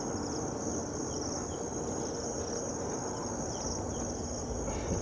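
A steady, high-pitched chorus of insects chirring without a break, over a faint background hiss.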